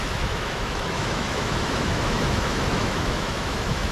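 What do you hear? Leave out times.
Sea surf: waves breaking and washing up the shore, the rushing wash swelling louder and easing off in turn.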